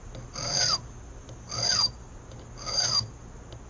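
Hand file rasping across a brass key blank in three slow, even strokes about a second apart. The file is taking down the cut at pin four, lowering it toward the depth the impression marks call for while impressioning a key.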